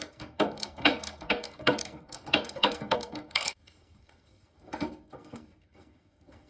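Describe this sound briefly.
Socket ratchet wrench clicking in short runs as bolts are undone.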